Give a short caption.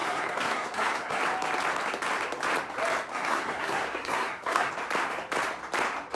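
Audience applauding.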